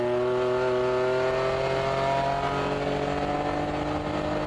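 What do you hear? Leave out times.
Straight-six engine of a 2000 BMW Z3 Coupe Grand-Am Cup race car, heard from inside the cabin, pulling hard with its pitch climbing slowly.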